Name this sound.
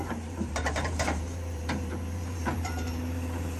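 excavator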